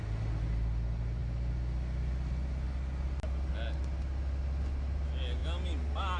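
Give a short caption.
Vehicle engine heard from inside the cab while driving, its pitch climbing and dropping again several times as it accelerates and shifts through the gears.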